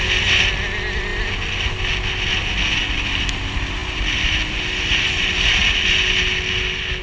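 Motor scooter engine running under way uphill, with wind rushing over the microphone, and a steady high hiss that stops shortly before the end.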